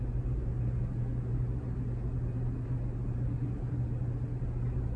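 Steady low hum with a faint hiss, like a fan or air handler running in a small room; no distinct movement sounds stand out.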